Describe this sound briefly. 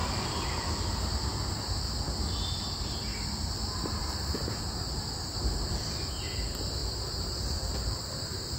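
Insects trilling steadily and faintly at a high pitch, with a few short bird chirps now and then.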